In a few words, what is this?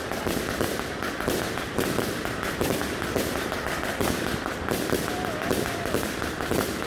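fireworks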